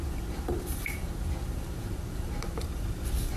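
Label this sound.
touchscreen tap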